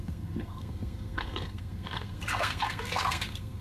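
Water splashing and dripping as a freshly caught crappie is handled over an ice-fishing hole, loudest for about a second near the end, over a steady low hum.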